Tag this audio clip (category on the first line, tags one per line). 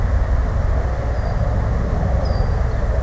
Soundscapes > Nature
raspberry-pi
nature
phenological-recording
soundscape
natural-soundscape
alice-holt-forest
meadow
field-recording